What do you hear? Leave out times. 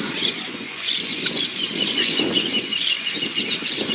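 Songbirds singing outdoors, with many short chirps and quick trills, some rising and falling in pitch. An uneven low rumble runs underneath.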